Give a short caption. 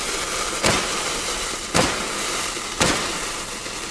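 Hand-held 20-shot Roman candle firing its stars one after another.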